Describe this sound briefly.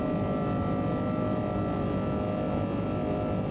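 Airbus A330-300 jet engines at climb power after takeoff, heard from inside the cabin over the wing: steady loud engine noise with a constant whine over it.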